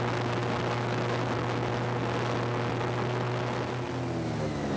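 Airboat engine and propeller running steadily at speed, a loud drone with a rushing hiss, easing slightly in pitch near the end.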